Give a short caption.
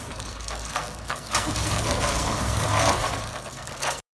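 Wire shopping cart rolling over paving stones, rattling, with a plastic crate of empty glass beer bottles clinking in it.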